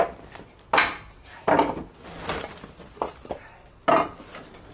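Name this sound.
wood pieces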